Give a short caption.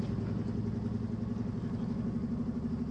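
Boat's inboard engine running steadily, heard from on board, with an even pulsing beat.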